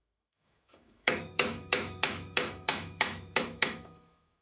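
A hammer knocking at parts of a wood lathe's headstock drive to drive them loose: about nine quick blows, roughly three a second, each ringing briefly.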